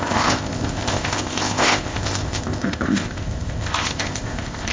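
Packaging crinkling and rustling as it is handled and opened, with two sharper, louder crackles about half a second and two seconds in.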